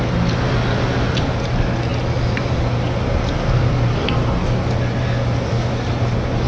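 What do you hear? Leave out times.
A steady low hum of background noise, with scattered light clicks of spoons and chopsticks against noodle bowls.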